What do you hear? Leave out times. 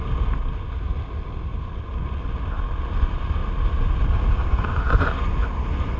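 Wind buffeting the microphone while riding a motor scooter, with the engine running underneath.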